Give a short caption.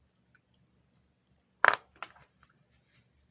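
A person eating chicken adobo with cashew nuts: quiet chewing broken by a handful of separate sharp clicks and crunches.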